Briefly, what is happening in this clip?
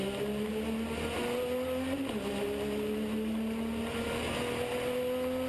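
TC 4000 race car's engine heard from inside the cabin: held at revs and blipped up and down on the starting grid.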